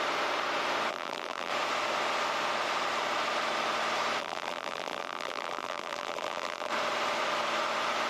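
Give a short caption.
Cessna 210D's six-cylinder Continental engine and propeller droning steadily, heard inside the cabin, at approach power on final with the propeller set forward to high rpm.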